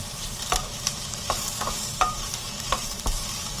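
Julienned potatoes with onion and carrot sizzling in oil in a nonstick frying pan, stirred with a spatula that knocks and scrapes against the pan about twice a second.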